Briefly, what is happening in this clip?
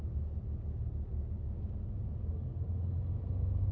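Steady low rumble of a highway bus's engine and road noise heard from inside the cabin.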